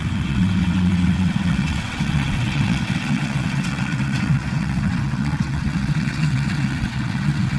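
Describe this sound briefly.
Rice combine harvester's engine running steadily, a low hum.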